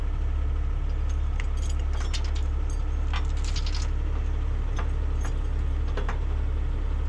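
Steel recovery chains clinking and rattling in short, scattered jingles as they are handled around a semi tractor's frame, over the steady low hum of a heavy truck engine running.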